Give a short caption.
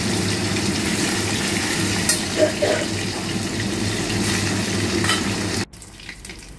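Rohu fish pieces deep-frying in hot oil in an iron kadhai: a steady sizzle over a low hum, with a few clinks as the pieces are turned.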